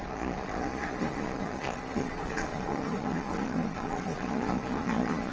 Sound effects > Objects / House appliances
Edwardian toilet flush
The sound made by an UK Edwardian-era high level toilet cistern being flushed and refilled. The banging sound at the beginning is the cistern chain's pot handle hitting the wall. Recording made using an Edirol R-09HR field recorder in March 2009.